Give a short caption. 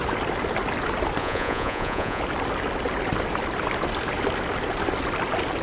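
A river flowing steadily, with a campfire crackling over it in a handful of sharp pops.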